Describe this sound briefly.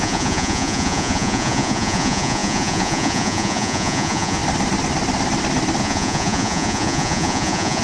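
Kaman K-MAX intermeshing-rotor helicopter running on the ground before liftoff. Its single Honeywell T53 turboshaft engine and turning rotors make a loud, steady sound that does not change.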